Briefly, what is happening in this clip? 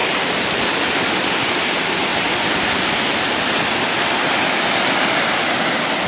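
Flash flood in a desert wash: muddy floodwater rushing and churning over the channel bed, a steady rush of turbulent water.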